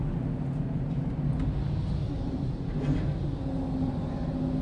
Silodam, Amsterdam, Nederland - Wasted Sound Ferry
Wasted GTA
‘‘And because the character is always middle aged, it’s referring to the life that could have been and now stops to exist. So, it doesn’t necessary reflect on the life that existed but to the life that could have existed but now will never exist.’’
Noord-Holland, Nederland, 6 November, 12:36